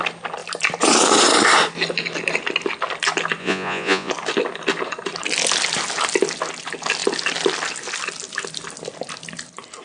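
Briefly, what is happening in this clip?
Close-miked eating of Chapagetti black bean instant noodles and spicy kimchi: steady chewing and crunching.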